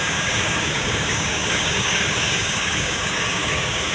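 Steady in-cab running noise of a Tata pickup cruising on a wet highway: engine and tyre noise on the wet road.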